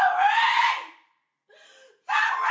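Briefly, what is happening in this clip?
A woman screaming and wailing in grief.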